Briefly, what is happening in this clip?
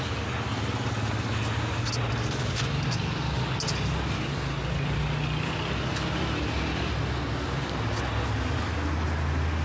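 Car engines running in street traffic.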